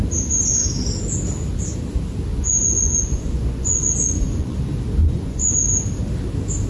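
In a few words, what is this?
chirping animal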